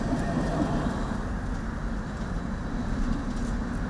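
Light-rail tram running past close by, a steady rumbling noise with no distinct clicks or horn.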